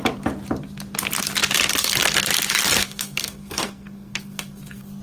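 Packaging crinkling and tearing as a new hard drive is unwrapped: scattered clicks, then a dense rustle about a second in that lasts a couple of seconds, thinning to a few clicks.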